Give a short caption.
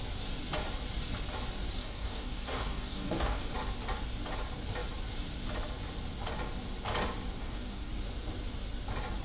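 Food sizzling steadily in hot oil in a pot, with scattered light clicks and taps of a utensil stirring.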